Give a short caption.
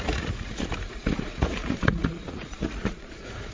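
Mountain bike riding down a rocky dirt trail: tyres rolling over stones with a low rumble, and the bike rattling and knocking on every bump.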